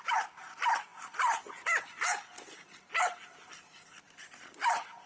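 Dogs barking at the RC truck: a run of about six quick, sharp barks, then two more spaced out.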